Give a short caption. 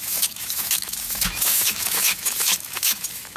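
A pickaxe chopping into dry, rocky soil, with repeated strikes, loose earth and stones crumbling and rattling, and scraping.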